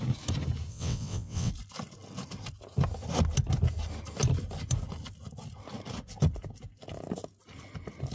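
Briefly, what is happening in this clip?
A pleated cabin air filter being pushed up into its plastic housing under the dash.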